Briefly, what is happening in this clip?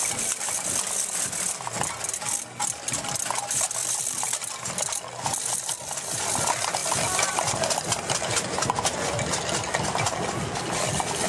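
Continuous metallic jingling and rattling over a steady noisy din as a costumed carnival parade passes.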